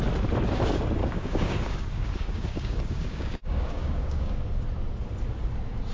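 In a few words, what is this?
vehicle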